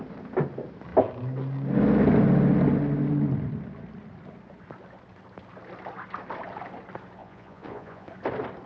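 Scattered knocks and footfalls on wooden stairs. About a second in, a low horn sounds once for about two seconds over a rushing noise, then dies away.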